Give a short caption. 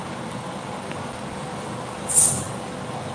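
Steady low background noise.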